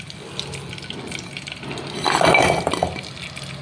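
Jaggery tipped into a pan of melted ghee: a short clatter of hard lumps with a ringing clink against the pan about two and a half seconds in, after a quiet start.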